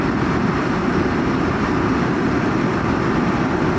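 Steady cabin noise inside an Airbus A330-300 in flight after takeoff: engine and airflow noise as an even, deep rumble with no breaks.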